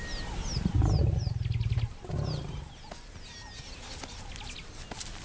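Lion growling low twice: a longer growl about half a second in, then a shorter one right after. Small birds chirp in the background.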